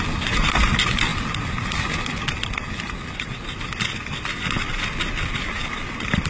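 Mountain bike rolling fast down a dirt trail: tyre noise on the dirt with knocks and rattles from the bike over bumps, the loudest about half a second in.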